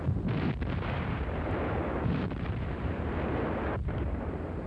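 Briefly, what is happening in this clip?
German 105 mm leFH 18 field howitzers firing repeatedly.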